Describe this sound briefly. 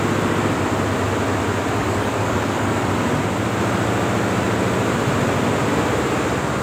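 Multi-head computerized embroidery machine running: a loud, steady mechanical din of many stitching heads, with a low hum underneath.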